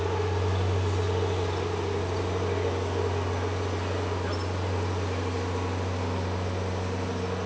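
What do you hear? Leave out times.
Steady low mechanical drone with a few fainter steady tones above it, holding level throughout.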